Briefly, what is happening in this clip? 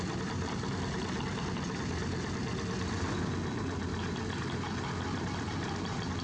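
Diesel engines of crawler excavators and bulldozers running steadily under work.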